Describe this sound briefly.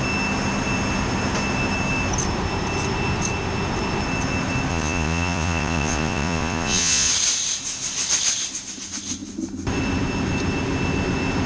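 Loud, steady drone of a ship's engine room, with running diesel generator machinery humming throughout.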